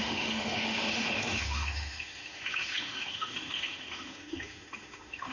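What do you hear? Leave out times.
Quench water rushing and splashing on a CNC induction hardening machine.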